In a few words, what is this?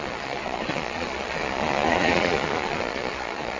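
train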